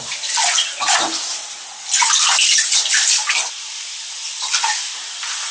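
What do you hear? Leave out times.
Water sloshing and splashing in a bathtub as a person rises and climbs out, with water streaming and dripping off wet clothing onto the tub.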